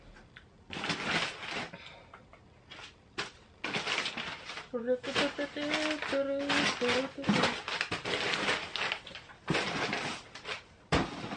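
Crinkled kraft paper packing fill rustling and crackling in bursts as a hand digs through a cardboard box, with a plastic bag of containers crinkling near the end.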